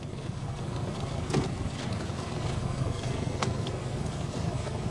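Small outboard motor pushing an aluminium jon boat at low speed, a steady low drone, with a sharp click about one and a half seconds in.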